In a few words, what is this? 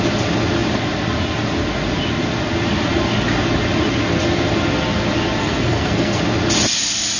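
motorcycle engine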